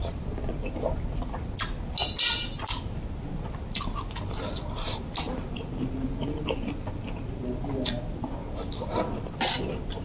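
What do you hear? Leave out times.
Close-up chewing and mouth sounds of someone eating bamboo-shoot soup with sticky rice, with scattered sharp clicks and taps from the metal spoon and bowl.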